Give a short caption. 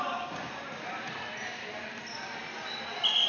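Futsal game on a hardwood gym floor: the ball repeatedly thuds off the floor and players' feet.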